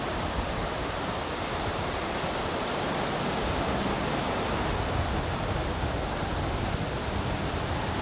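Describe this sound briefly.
Steady rushing wind noise with irregular low rumbling, like wind buffeting the microphone.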